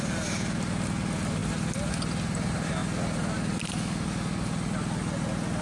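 A steady low engine hum, a motor running at idle, with faint voices in the background.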